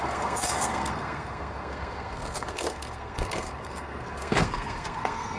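A bunch of keys jangling, then a series of small clicks and one sharper click about four and a half seconds in, as a key is worked in a door lock.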